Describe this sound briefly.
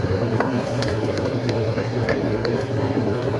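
Orange sauce of orange juice and sweet and sour sauce simmering in a pan while a spatula stirs it, with scattered small pops and scrapes over a steady hum.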